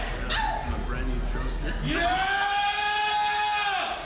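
A person's voice calling out over a bar's background noise: a short falling yelp about half a second in, then a long held, high-pitched call of about two seconds that swoops up into its note and stops abruptly.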